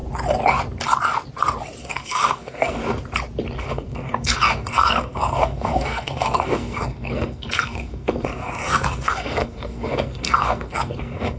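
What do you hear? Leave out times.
A person chewing a mouthful of powdery, slushy ice close to the microphone: a steady run of quick, irregular crunches.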